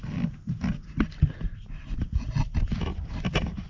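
Camera handling noise: irregular knocks, thumps and rustling as the camera is carried low over the forest floor. It drops away sharply about three and a half seconds in.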